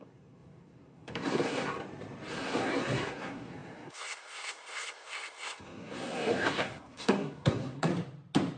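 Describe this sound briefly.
Car body panels being stripped and scraped with hand tools.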